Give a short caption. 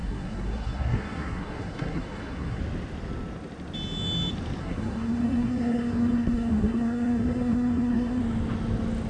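Diesel engines of excavators and dump trucks running together.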